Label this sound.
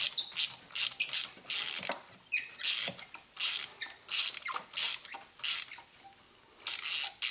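ratchet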